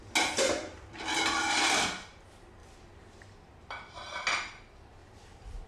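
Plates clattering on a granite countertop: two sharp knocks early on, a second of dry rustling, then a plate set down with a short ringing clack about four seconds in.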